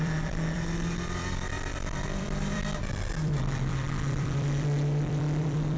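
Race-prepared car's engine heard loud from inside the cabin while driving. It holds a steady drone, climbs slightly in pitch about one and a half seconds in, then drops to a lower steady note about three seconds in.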